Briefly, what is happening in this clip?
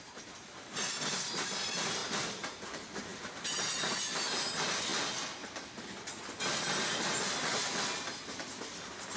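Steel wheels of slow-rolling CSX hopper cars banging across a railroad diamond crossing, with a high wheel squeal.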